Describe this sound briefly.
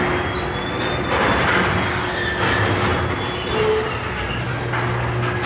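Chamberlain Whisper Drive 1¼ hp belt-drive garage door opener running steadily as it raises a sectional garage door.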